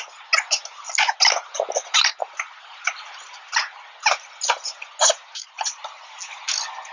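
Sped-up, chipmunk-pitched gasps, coughs and yelps from two people reacting to the burn of a super-hot chili pepper, in short, choppy bursts.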